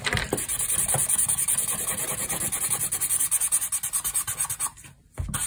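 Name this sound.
marker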